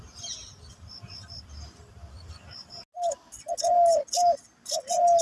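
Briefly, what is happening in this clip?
A dove cooing.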